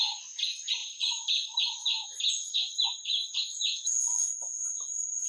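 Forest insects calling: a steady high-pitched buzz that starts suddenly, with a pulsing call of about three beats a second over it that stops about three and a half seconds in. Faint soft pats of hands smoothing wet mud come and go underneath.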